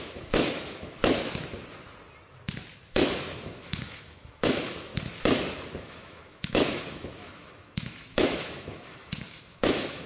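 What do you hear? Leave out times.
Jorge 'Imagine' 19-shot firework cake firing.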